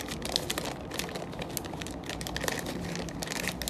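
Crinkly silver heart-print wrapping sheet crinkling as hands handle and feel the wrapped gift, with many small irregular crackles and no steady rhythm.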